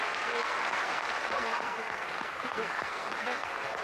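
A studio audience applauding steadily, a dense patter of hand claps, with a few short calls and voices heard above it.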